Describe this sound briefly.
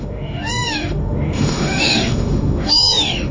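Newborn kitten mewing repeatedly.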